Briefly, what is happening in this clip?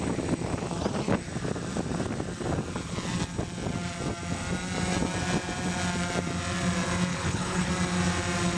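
Gaui 330X quadcopter's brushless motors and propellers running close to the onboard camera, a steady multi-rotor hum.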